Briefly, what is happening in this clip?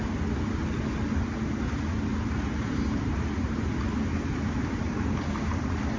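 Steady outdoor rushing noise with a low rumble and a constant low hum underneath, unchanging throughout.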